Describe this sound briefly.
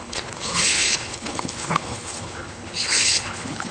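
Garden hose spraying water, hissing and pattering onto gravel.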